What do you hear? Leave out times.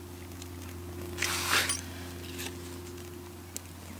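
Hands tearing and crumpling dry, papery tinder and handling split kindling, in scattered sharp scrapes and snaps.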